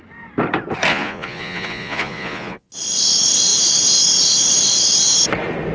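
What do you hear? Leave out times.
Clicks and short mechanical whirring of a professional video camera being handled: its power switch and cassette compartment.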